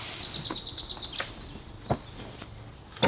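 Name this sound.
songbird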